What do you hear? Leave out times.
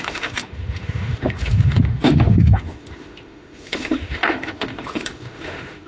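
Water sloshing and splashing around a small wooden fishing boat, with irregular knocks and clicks from a wet fishing net being handled aboard.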